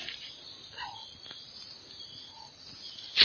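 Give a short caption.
Rustling of sweet potato vines and loose soil being disturbed.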